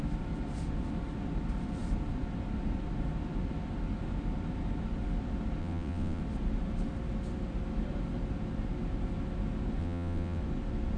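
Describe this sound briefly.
Steady low drone of a large indoor hall's ventilation, with a hum of several steady tones over a low rumble. Faint high ticks come and go in places.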